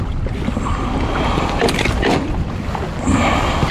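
Wind rumbling on the microphone aboard a fishing kayak on open water, with three sharp knocks: two about half a second apart near the middle, and one near the end.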